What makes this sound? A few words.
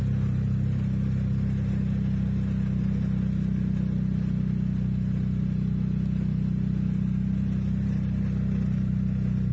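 vehicle engine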